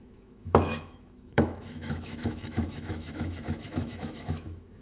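Chinese cleaver chopping red pepper on a round wooden chopping block: two firm chops about a second in, then a quick run of light, rapid chops as the pepper is diced.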